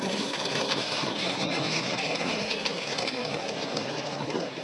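Large-scale model narrow-gauge locomotive and wagons running past on the track: a steady mechanical whirring rattle, with fast clicking of the wheels over the rails.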